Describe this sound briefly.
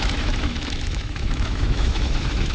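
Mountain bike ride heard through a GoPro's microphone.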